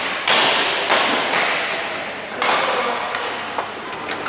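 Badminton rackets striking a shuttlecock during a rally: five sharp hits in the first three and a half seconds, each ringing out in a large echoing hall, then fainter taps near the end.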